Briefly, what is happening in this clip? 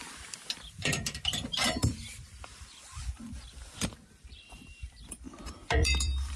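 Boat-trailer tie-down straps being unfastened and unhooked: scattered clicks, metal clinks and knocks with handling rustle.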